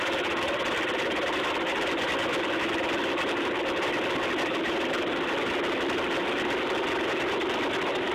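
Minibike's small engine running steadily at riding speed.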